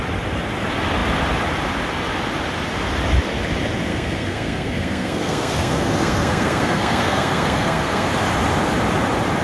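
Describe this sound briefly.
Ocean surf: waves breaking and washing up a sandy beach, with gusts of wind rumbling on the microphone.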